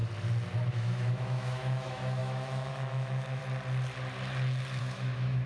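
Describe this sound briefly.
Propeller engines of XtremeAir XA42 aerobatic planes (Lycoming AEIO-580) running on the runway, a loud, steady low drone with a humming overtone above it.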